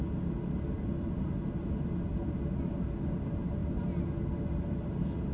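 Cabin noise of a Boeing 737-800 taxiing: a steady low rumble with an even hum from its CFM56-7B engines at low thrust.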